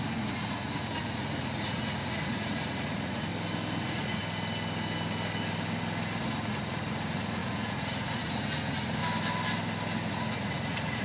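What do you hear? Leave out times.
Engine running steadily at idle.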